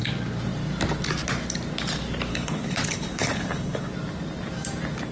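Irregular light clicks and taps of plastic sauce containers being handled on a table, a squeeze bottle and a sauce pouch, with one sharper knock about three and a half seconds in.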